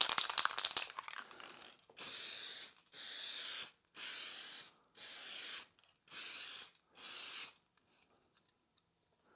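Aerosol can of crackle-effect lacquer spraying in six short hissing bursts, each a little over half a second, with brief pauses between. Before the first burst there is about a second and a half of sharp rattling.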